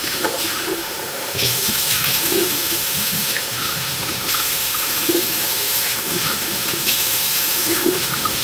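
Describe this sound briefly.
Tap running into a sink while someone rinses cleansing balm off her face.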